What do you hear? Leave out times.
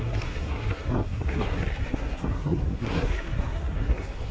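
Wind buffeting the microphone: a steady, rumbling rush with gusty swells and a few brief sharper rushes.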